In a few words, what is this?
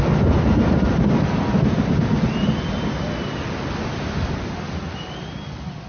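crowd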